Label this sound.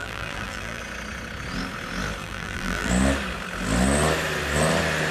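car engine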